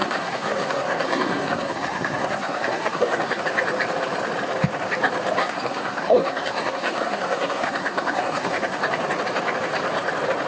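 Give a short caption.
Outboard boat motors idling, running steadily.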